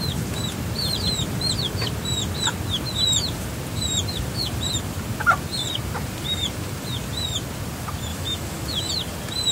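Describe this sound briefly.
Chicks peeping over and over in short, high calls, with a few lower clucks from the broody mother hen leading them.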